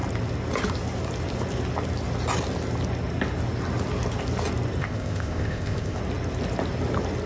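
Chicken broth simmering in a large aluminium pot while a wooden spoon stirs the chicken pieces, with a few light clicks along the way.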